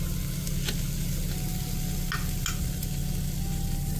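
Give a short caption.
Cheese-and-egg chaffle sizzling in an opened Dash mini waffle maker, with a few sharp clicks of a metal fork against the hot plate as the chaffle is lifted out.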